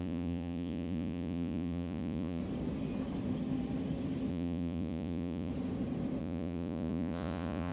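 Hyundai Robex crawler excavator's diesel engine running steadily under load as the boom and bucket dig into a hillside. The sound turns brighter about six and a half seconds in.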